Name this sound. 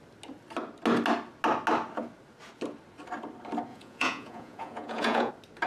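hammer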